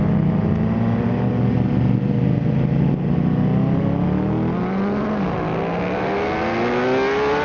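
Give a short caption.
Suzuki GSX-R750 inline-four engine pulling hard from a standstill.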